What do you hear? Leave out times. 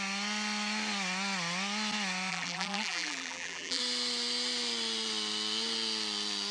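Two-stroke chainsaw at full throttle, cutting through a large tree trunk.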